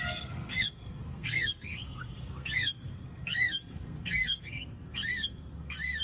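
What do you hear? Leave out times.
Rose-ringed (Indian ringneck) parakeets squawking.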